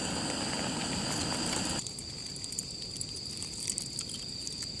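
Steady hiss of a gas camping stove burner heating a pot of rice, broken off by a cut about two seconds in. After the cut it is quieter, with light crackling and pattering from freshly lit charcoal in a small grill and from rain.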